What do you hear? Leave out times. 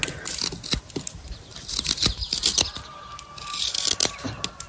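A knife and a hook knife shaving small cuts from a tiny wooden spoon, making short scraping slices as thin chips come off.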